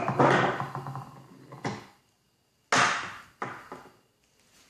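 Several hollow plastic clacks and knocks from a G-M Caddy pedal-operated golf ball dispenser as its delivery arm swings down, rolls a ball out onto the rubber tee and snaps back upright against the ABS box. The loudest knocks come just at the start and about three seconds in, each trailing off briefly, with fainter taps after.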